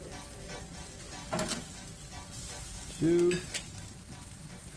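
Steady sizzling hiss from a lit gas grill with fully roasted foil-wrapped eggplants and a tomato on the grates. A sharp metal clack about one and a half seconds in, as tongs lift a packet, and a short pitched hum a little after three seconds.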